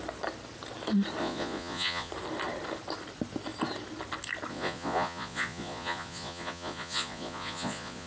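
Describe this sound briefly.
Close-miked mouth sounds of a person chewing and biting into crunchy food, with frequent short crisp crunches.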